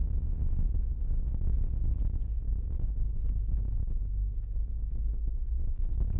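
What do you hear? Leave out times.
Steady low rumble and road noise of a vehicle towing along a rough dirt track, with frequent rattles and knocks, picked up by a camera mounted on the tow bar.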